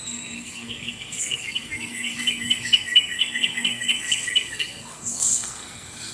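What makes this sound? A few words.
bird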